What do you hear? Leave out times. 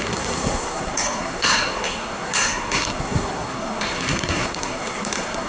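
Allen wrench working the screws on a 3D printer's metal X-axis frame: faint, scattered metallic clicks and scrapes as the screws that hold the X-axis and bed are loosened.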